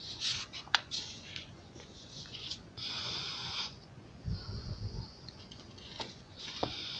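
Sheets of paper rustling and crinkling as handheld cards are handled and swapped. There are sharp crackles about half a second in and again near the end.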